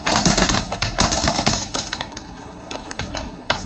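Keys being typed on a computer keyboard: a quick run of keystrokes in the first couple of seconds, then a few scattered single keypresses.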